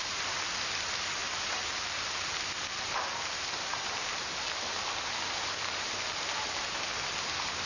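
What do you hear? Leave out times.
Heavy rain mixed with hail falling on pavement: a steady downpour hiss with a few sharper single hits.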